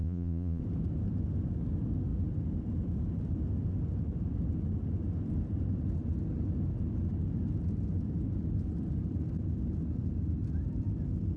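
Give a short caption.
Cabin noise of an Airbus A320-200 during the takeoff roll and lift-off: a steady low rumble of the engines at takeoff power and the wheels on the runway, heard from a window seat.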